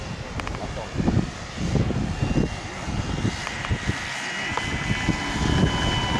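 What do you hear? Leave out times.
Large radio-controlled model autogyro's engine and propeller running as it comes in low and passes close.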